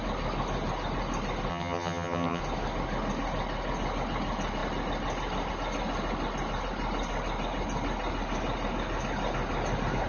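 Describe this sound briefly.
Steady traffic noise dominated by a semi truck's diesel engine running.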